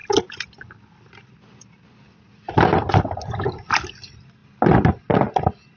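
Potatoes being washed by hand in a tub of water, then wet potatoes dropped into an empty plastic tub, landing with several separate knocks and wet splats.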